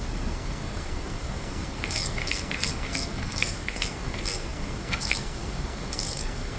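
BlackBerry Bold's keys and navigation pad being pressed by thumb to scroll a web page: a quick run of about eight short, high-pitched clicks starting about two seconds in, then a few more near the end.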